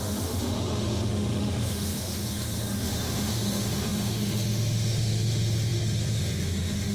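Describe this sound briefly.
Freight train passing close by.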